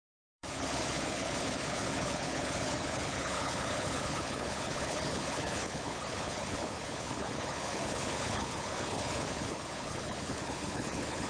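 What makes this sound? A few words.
truck engine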